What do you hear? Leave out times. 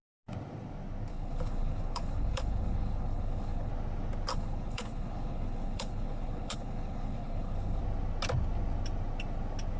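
Plastic steering-wheel control buttons in a 2010 Kia Forte SX clicking as they are pressed one after another, a dozen or more sharp clicks, over a steady low hum in the car cabin.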